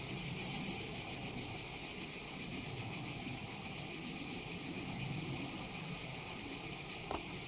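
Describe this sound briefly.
A steady chorus of insects trilling high.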